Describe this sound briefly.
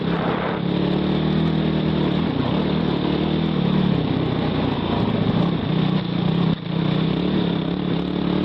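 Kawasaki KFX450R quad's single-cylinder four-stroke engine, ridden hard: it revs up and backs off again and again as the throttle is worked.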